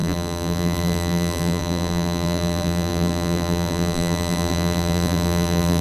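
Haas CNC lathe running with its spindle turning a brass bar while a parting-off tool cuts the part off: a steady low hum with the cutting noise over it.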